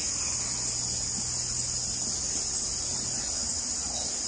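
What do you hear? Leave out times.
Dense, steady chorus of crickets and other night insects, a shrill high-pitched hiss that never lets up.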